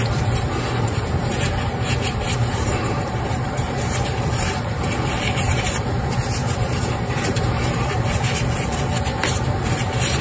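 A shop rag wiping a Honda GL1500 Goldwing carburetor float bowl clean: faint, continuous scratchy rubbing, with one small click near the end.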